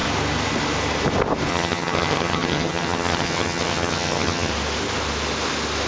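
Wind buffeting the microphone over the rush of water from a sailboat moving through the sea, with a brief knock about one and a half seconds in.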